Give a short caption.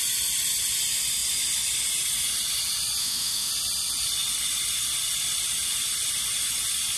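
Compressed air hissing steadily through the venturi of an EASYBERG pneumatic oil extractor as it pulls vacuum to draw engine oil into the tank.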